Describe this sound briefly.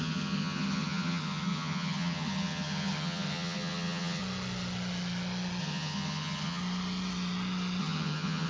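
Modified John Deere diesel pulling tractor at full throttle, hauling the pulling sled down the track.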